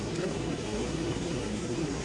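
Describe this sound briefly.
Surf breaking and washing over the jetty rocks just below, with wind blowing on the microphone.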